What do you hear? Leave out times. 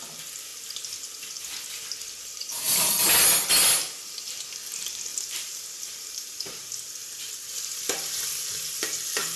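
Chopped garlic sizzling steadily in hot oil in a steel pot.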